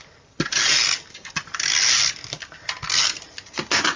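Stampin' Up! SNAIL adhesive tape runner rolled in short strokes across the back of a cardstock strip, about three scratchy runs of tape with light clicks of the dispenser between them.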